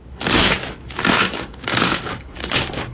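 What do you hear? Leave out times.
Clear slime being pressed and kneaded by hand.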